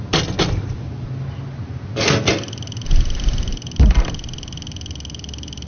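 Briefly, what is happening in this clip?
Pop-up toaster being set going: a few sharp clicks.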